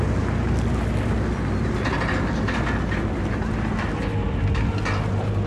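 Diesel engine of heavy earthmoving machinery running steadily, with a series of knocks and clatters from about one and a half to four and a half seconds in.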